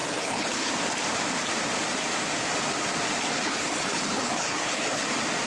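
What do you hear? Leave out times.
Steady rushing of a nearby waterfall, an even hiss of falling water.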